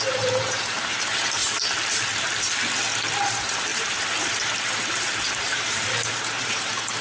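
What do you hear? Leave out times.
Chicken and vegetable curry simmering in a wide pan: a steady bubbling hiss with scattered small pops and ticks.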